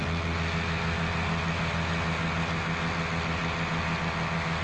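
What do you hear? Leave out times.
Miniplane paramotor's Top 80 single-cylinder two-stroke engine and propeller running steadily at a constant pitch.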